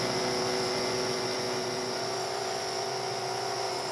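Hammer drill boring a 3/4-inch hole into concrete for a tie-down rod, running steadily with a high whine.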